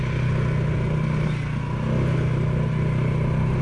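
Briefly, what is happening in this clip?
ATV engine running steadily while riding along a trail, its pitch rising and falling with the throttle several times.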